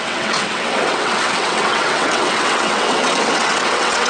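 TT-scale model class 58 steam locomotive hauling a freight train along the layout: a steady rattling hiss of small metal wheels running on the rails, with a few faint clicks, slowly growing louder as the train draws near.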